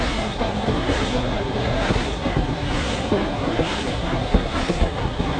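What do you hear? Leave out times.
A train running on the rails.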